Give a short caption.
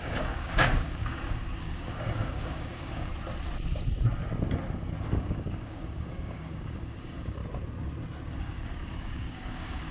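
Kobelco SK250 long-reach excavator's diesel engine running under load as the arm and bucket work.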